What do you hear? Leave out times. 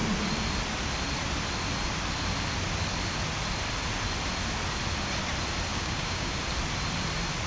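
Steady hiss and hum of a city at night.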